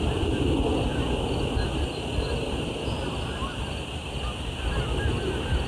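Outdoor evening ambience: many short, faint bird chirps over a steady high drone, with a low rumble of wind on the microphone.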